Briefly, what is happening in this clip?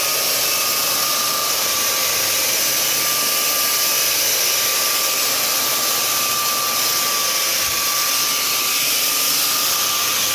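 Electric power sander running steadily on wood, a loud whirring motor with a wavering whine.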